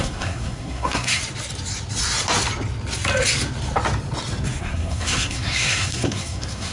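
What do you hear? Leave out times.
Paper pages of an activity book being handled and turned, with rustles and small clicks and taps from hands on the card and plastic paint palette.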